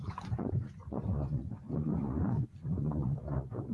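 Wind buffeting the microphone on an open fishing boat, in uneven gusts, with the low rumble of choppy water against the hull.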